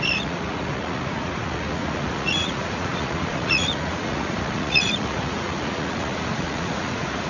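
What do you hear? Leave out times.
Steady wash of ocean surf breaking on a flat beach.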